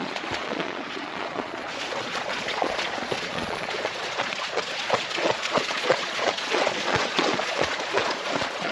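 Dogs splashing through shallow lake water, a steady run of small splashes and sloshes that grows busier about one and a half seconds in.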